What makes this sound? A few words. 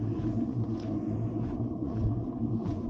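footsteps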